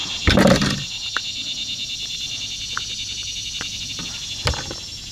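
Steady, high, pulsing drone of summer insects. Over it, a loud knock comes about half a second in and a lighter click about four and a half seconds in, from handling a small bass in a kayak.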